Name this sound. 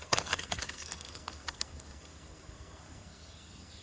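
crunching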